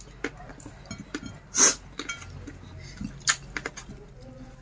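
Eating by hand from a ceramic plate: fingers mixing rice and pecel, with a few sharp clicks and clinks, the sharpest about two seconds in and another about three and a half seconds in, over a steady low hum.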